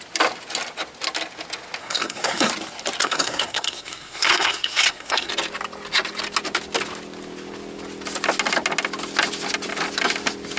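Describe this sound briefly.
Split green bamboo slats knocking and clattering against each other and the bamboo bed frame as they are laid across it and tied down, in quick irregular clicks and knocks that come in busier bursts.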